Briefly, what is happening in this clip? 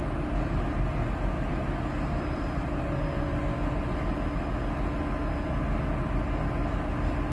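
Steady low rumble and hum of running shipboard machinery.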